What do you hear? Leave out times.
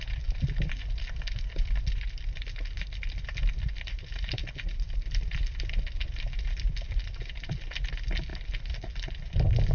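Underwater ambience on a rocky reef: a constant dense crackle of snapping shrimp over a low water rumble.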